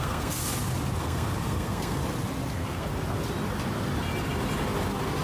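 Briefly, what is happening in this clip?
Street traffic noise: engines of passing vehicles running steadily.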